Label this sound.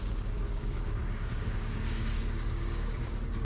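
jeepney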